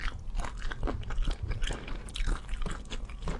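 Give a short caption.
A person biting and chewing braised chicken feet close to the microphone: irregular crunches and wet clicks of skin and cartilage between the teeth.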